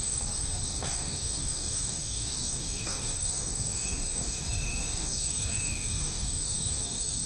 Soundscapes > Nature
Howler monkeys in the forests of South Pacific Costa Rica.